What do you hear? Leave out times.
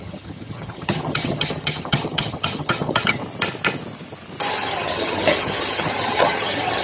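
A glued wooden leg being tapped down into a mortise in a solid tree-stump slab.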